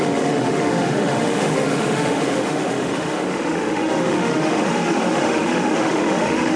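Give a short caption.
Homemade propane burner fed at about 20 psi being lit with a hand torch.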